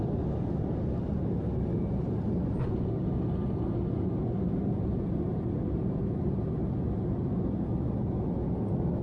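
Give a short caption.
Steady cabin noise inside an Embraer E170 airliner in flight: an even rush of turbofan engine and airflow noise, heaviest in the low range.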